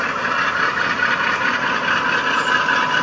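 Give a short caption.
G-scale model train running on garden track: the Aristo-Craft Dash-9 locomotive's TCS sound decoder playing diesel engine sound, with the wheels of the grain hopper cars rolling along the rails.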